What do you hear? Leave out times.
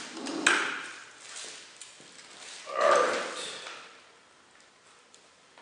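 Handling noises from assembling a pressure washer: a few knocks and rustles as the handle frame and plastic packaging are handled.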